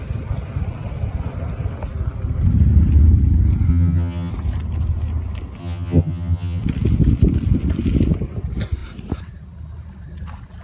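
Wind buffeting a handlebar-mounted phone's microphone while riding a bicycle: a low rumble with a few knocks and rattles from the bike. It falls away to a quieter background about nine and a half seconds in.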